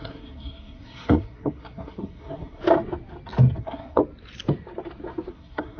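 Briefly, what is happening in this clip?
Irregular knocks and thumps on a wooden boat, with small clicks, as a man shifts about in the boat and handles his fishing gear.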